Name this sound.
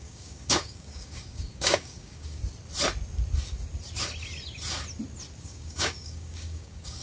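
hoe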